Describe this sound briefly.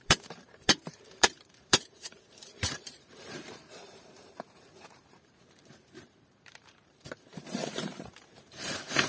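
A ribbed steel bar tapping and chipping at a quartz ore vein in rock.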